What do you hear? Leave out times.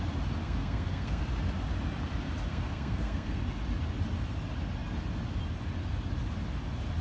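A freight train of autorack cars rolling past at speed: a loud, steady rumble of steel wheels on the rails and the car bodies, with a few faint clicks.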